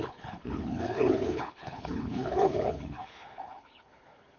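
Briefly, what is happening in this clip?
Young Kangal dog growling while it mouths a person's hand and leash, a play growl.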